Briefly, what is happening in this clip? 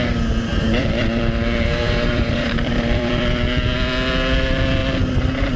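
Yamaha RX-King two-stroke single-cylinder motorcycle engine running on the move.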